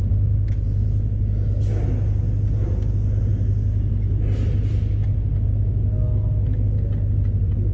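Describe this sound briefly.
A steady low mechanical hum runs throughout, with a few short metallic clicks and knocks from hand tools being worked at the engine mount.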